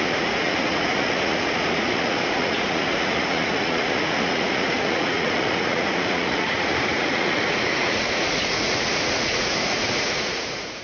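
Steady rushing of whitewater river rapids far below, fading out about a second before the end.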